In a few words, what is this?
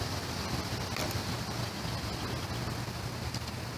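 knife splitting wood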